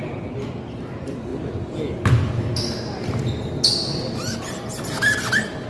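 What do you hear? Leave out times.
Indistinct chatter echoing through a gymnasium.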